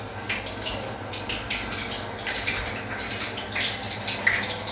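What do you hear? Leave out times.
Hot oil sizzling and crackling with irregular small pops as a rice arancina deep-fries in a pot, over a steady low hum.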